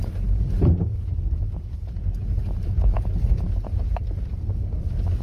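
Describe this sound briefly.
All-wheel-drive SUV driving through deep puddles and mud on a rutted dirt track, heard from inside the cabin: a loud, steady low rumble of engine and tyres in water, with scattered knocks from the suspension over the ruts.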